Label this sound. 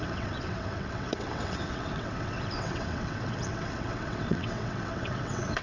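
baseball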